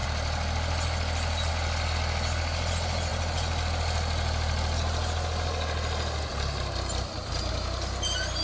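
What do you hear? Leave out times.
Fiat 480 tractor's three-cylinder diesel engine running steadily under load, pulling a cultivator through the soil.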